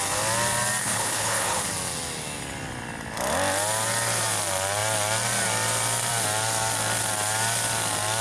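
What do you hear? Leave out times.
Two-stroke petrol chainsaw running at high revs, its engine speed wavering as it cuts.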